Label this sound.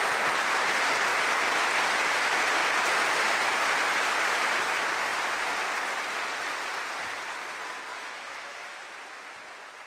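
audience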